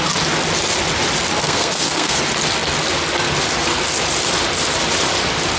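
Close-up eating sounds: chewing of fried chicken and rice, with the light crinkle of a plastic food glove and scattered small clicks as fingers work rice and chicken on a plate.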